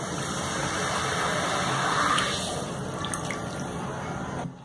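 Cola being poured from a plastic bottle into a measuring cup, a steady pouring and fizzing that builds to its loudest about two and a half seconds in, then goes on more quietly.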